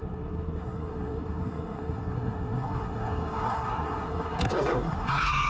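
Car road and engine noise heard inside the cabin at driving speed, growing a little louder. About four and a half seconds in there is a sharp loud noise, then a steady high-pitched squeal near the end.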